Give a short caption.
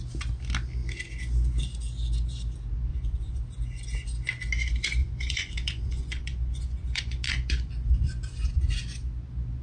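Hard plastic parts of the Bandai Cup Noodle model kit's noodle block being handled and fitted together: scattered faint clicks and taps, with a few sharper snaps.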